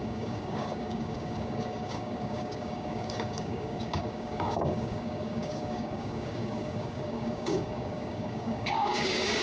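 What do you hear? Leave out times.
Lamb carcass being handled and cut on a plastic cutting board: scattered knocks and thuds over a steady low hum.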